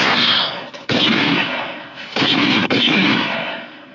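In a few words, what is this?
gunshot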